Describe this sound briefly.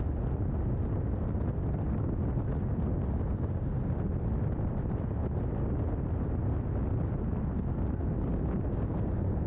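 Steady road and wind noise from a car driving along a city street, a constant low rumble with wind buffeting the microphone.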